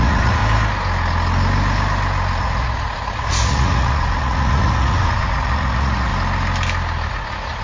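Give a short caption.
TGB 30 military off-road truck's engine runs steadily at high revs.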